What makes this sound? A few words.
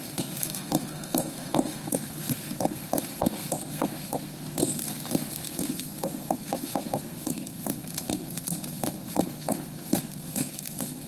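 hammer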